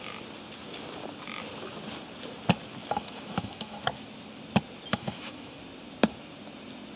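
About ten sharp, irregular clicks and ticks in the middle stretch, three of them much louder than the rest, over a steady low hum.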